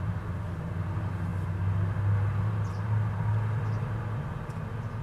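Wheel loader's diesel engine idling steadily, with a few faint scrapes of shovels on the road surface.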